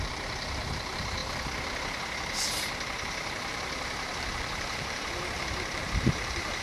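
Heavy diesel fire engines idling steadily, with a short hiss of compressed air from a truck's air brakes about two and a half seconds in and a couple of dull knocks near the end.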